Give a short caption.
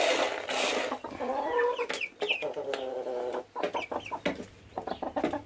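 Chickens clucking and calling.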